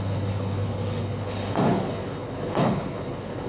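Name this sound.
taps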